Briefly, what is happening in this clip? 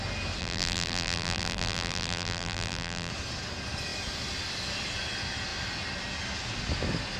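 Cars of an intermodal freight train, loaded with containers and trailers, rolling past with a steady rumble and rattle.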